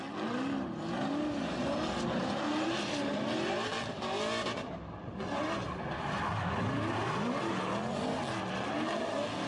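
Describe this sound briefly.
Drift cars' engines revving hard, the pitch climbing and falling again and again as the drivers work the throttle, over the screech of tyres sliding sideways.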